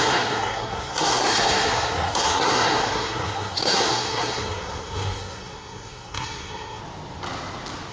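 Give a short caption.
Squash rally.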